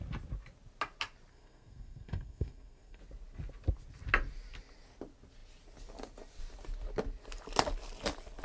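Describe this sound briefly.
Cardboard trading-card hobby boxes knocking and sliding as they are handled.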